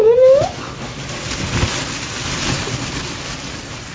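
A drawn-out, wavering vocal "and then" trails off under a second in, then a plastic shopping bag rustles and crinkles as it is rummaged through and lifted.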